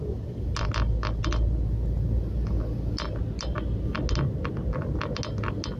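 Low rumble inside a moving car, with a string of irregular sharp clicks and taps, about twenty of them, from about half a second in.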